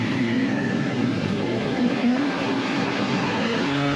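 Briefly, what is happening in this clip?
543 cubic-inch big-block V8 of a Plymouth Superbird running on a chassis dyno under throttle.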